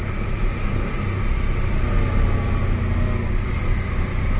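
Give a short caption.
ATV engine running steadily while riding, a constant engine note over a low rumble.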